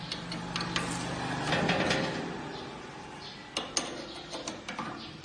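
Hook spanner turning and tightening a large steel ring nut on the machine head: metal scraping and grating as it turns, then several sharp metal clicks near the end as the spanner is repositioned.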